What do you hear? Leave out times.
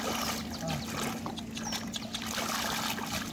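Hands splashing and sloshing in shallow muddy water while groping for fish, with irregular splashes and water dribbling off, over a steady hum.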